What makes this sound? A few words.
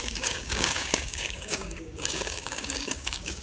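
plastic bag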